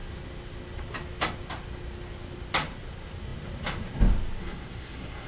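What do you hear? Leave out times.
A row of four fans (a Lasko high-velocity floor fan and Lasko, Pelonis and vintage Holmes box fans) running on low speed, a steady rush of air with a faint motor hum. Over it come scattered sharp clicks and knocks as the speed knobs are turned.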